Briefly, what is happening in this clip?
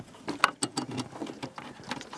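Irregular small clicks and scrapes of fingers tugging at the plastic wire plugs on a propane refrigerator's control circuit board.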